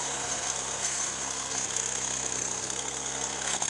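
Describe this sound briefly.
Farmall 560 tractor's gasoline six-cylinder engine running in gear as the tractor drives off.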